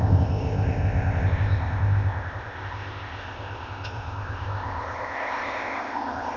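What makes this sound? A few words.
vehicle engine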